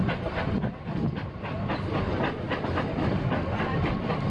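Narrow-gauge passenger train rolling along, its wheels clicking over the rail joints over a steady low rumble.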